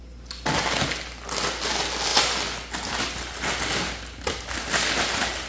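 Plastic instant-ramen packet crinkling and rustling as it is handled, in irregular rustles that start about half a second in.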